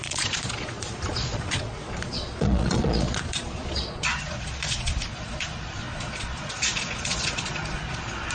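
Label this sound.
snack packaging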